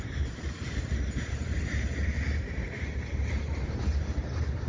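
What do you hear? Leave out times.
Freight train cars rolling past: a steady low rumble of wheels on the rails, with some wind noise on the microphone.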